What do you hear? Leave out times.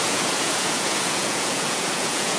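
Ocean surf breaking against the rocks at the foot of a sea cliff: a steady, even wash of whitewater noise with no distinct waves standing out.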